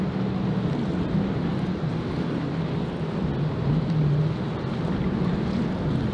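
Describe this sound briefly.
Motorboat engines droning as boats run across choppy water, the pitch wandering up and down. Waves wash and wind buffets the microphone.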